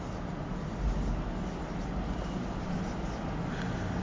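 Marker pen writing on a whiteboard, faint.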